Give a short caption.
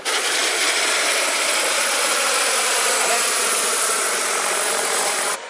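Small gas-turbine engine of a model aircraft running: a loud even rushing with a steady high whine.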